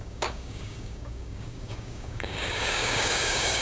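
IV tubing being worked free of an infusion pump. Two sharp clicks, about half a second in and again near the middle, then a rustling hiss for the last second and a half as the line is pulled out.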